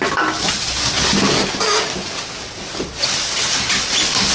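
Plastic packaging rustling and crinkling as parts are pulled from a cardboard box, with irregular rustles and small knocks.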